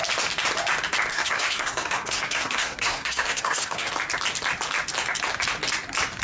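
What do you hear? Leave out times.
Audience applauding.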